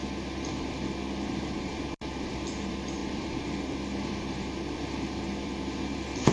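Steady room hum and hiss, like a fan or air conditioner running, with one sharp click near the end.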